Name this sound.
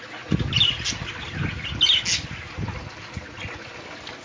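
budgerigar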